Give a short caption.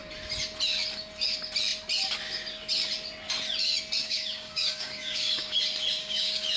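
Many birds in a walk-through aviary calling at once: a dense chatter of short, high chirps and squawks.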